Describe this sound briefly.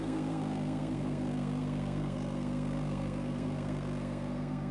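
MV Agusta Dragster 800 RC's three-cylinder engine, breathing through an SC-Project titanium racing exhaust, is started: the starter cranks briefly.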